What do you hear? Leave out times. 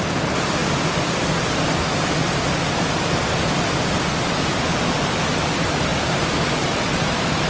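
Water of the Tambre river rushing steadily over and around rocks, an even, unbroken rush of running water.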